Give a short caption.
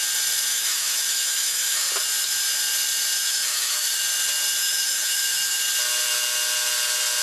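Bridgeport-type vertical milling machine running, its chamfering tool cutting the edges of a steel angle plate: a steady, high-pitched machine whine with a few tones shifting now and then.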